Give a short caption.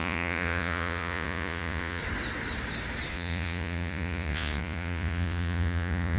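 Outdoor traffic noise.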